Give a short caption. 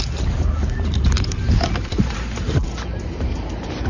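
Handling noise from a phone camera carried on foot toward a car: a few sharp clicks and knocks over a low rumble.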